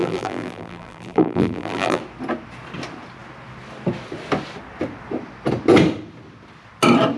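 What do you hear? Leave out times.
A plastic battery relocation box being set and shifted in a car's bare metal trunk: irregular knocks, clunks and scraping.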